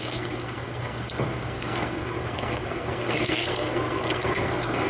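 Lemon half squeezed by hand over a bowl: faint wet squishing and crackling of peel and pulp, with a short sharp burst right at the start and a longer crackly one about three and a half seconds in.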